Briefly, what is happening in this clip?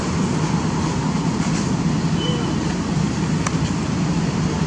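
Steady low rumbling background noise.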